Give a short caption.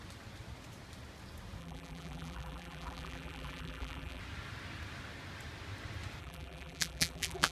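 Bare feet slapping quickly on wet concrete paving.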